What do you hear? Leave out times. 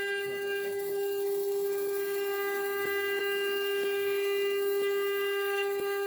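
Eight router spindles of a 4-axis rotary CNC router cutting together in a finishing pass: a steady, unchanging whine with faint cutting noise underneath.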